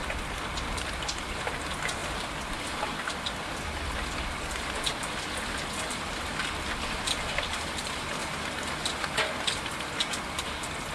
Rain during the night ambiance.